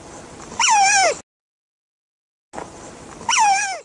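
Otters calling: two high, whining squeals with a wavering pitch that slides downward, about a second in and again near the end.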